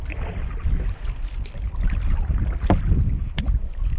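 Wind buffeting the microphone of a camera on a kayak being paddled, with three short sharp clicks in the middle.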